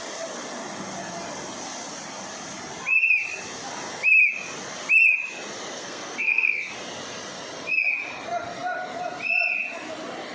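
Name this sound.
whistle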